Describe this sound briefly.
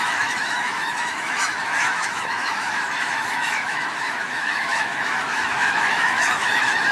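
A huge flock of snow geese calling together: a dense, steady chorus of countless overlapping honks.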